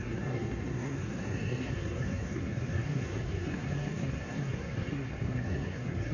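Steady engine idling sound, as of the model tractor, even and unbroken, with a thin high whine held above it. A few faint chirps come and go in the middle.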